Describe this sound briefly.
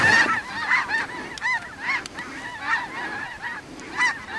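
A flock of snow geese calling, many overlapping high yelping honks at once.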